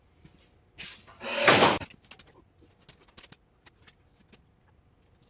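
Handling noise from an engine hanging on a hoist as it is turned by hand: a short scraping clatter about one and a half seconds in, after a smaller one just before, then a few faint clicks and knocks.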